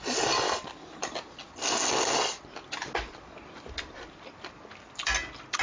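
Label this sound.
eating noodles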